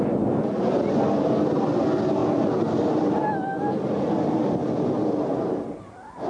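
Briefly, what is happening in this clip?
Hot air balloon's propane burner firing.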